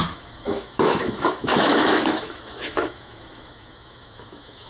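A cardboard orange juice carton being handled: a sharp knock about a second in, then about a second of scraping and rustling, with a couple of softer knocks after.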